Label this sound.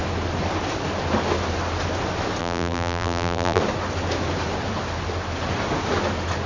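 waves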